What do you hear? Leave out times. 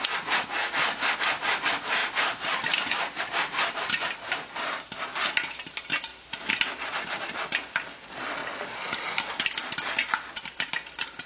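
Popcorn kernels popping in a lidded pan on the stovetop.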